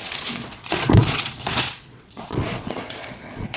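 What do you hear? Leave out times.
Packaging and cards being handled on a tabletop.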